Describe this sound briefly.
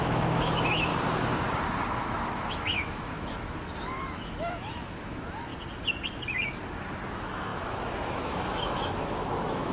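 Birds chirping.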